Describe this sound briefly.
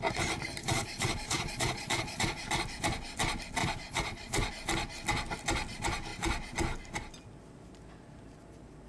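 Chef's knife chopping parsley finely on a wooden cutting board.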